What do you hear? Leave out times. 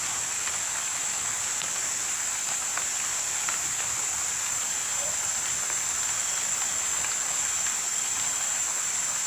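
Steady high-pitched drone of insects, unchanging throughout.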